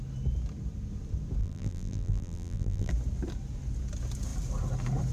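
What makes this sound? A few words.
SUV engine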